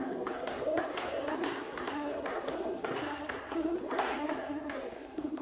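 Table tennis rally: a celluloid ball clicking off the table and the paddles in an even rhythm, about three to four clicks a second. This is pimpled-rubber (pips) racket practice.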